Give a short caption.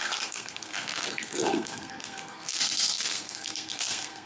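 Clear plastic shrink wrap crinkling as it is peeled off a cardboard box, in irregular bursts of crackles.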